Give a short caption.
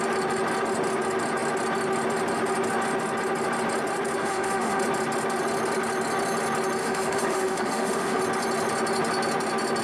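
Large horizontal milling machine running steadily, its spindle turning a face cutter against the flanges of a cast-iron John Deere 8000-series exhaust manifold to machine the mounting surfaces flat.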